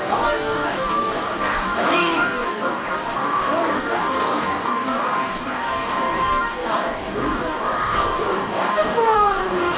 Český Krumlov, Tschechische Republik, Latrán